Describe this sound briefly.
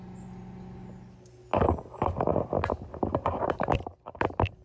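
A steady low hum.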